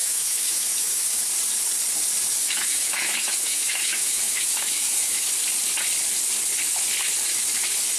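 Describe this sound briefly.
Water under full supply pressure gushing in a tall jet out of a two-handle kitchen faucet's valve body, where the handle and stem have blown out because the retaining nut was left off; a loud, steady hissing rush with splattering against the wall and sink.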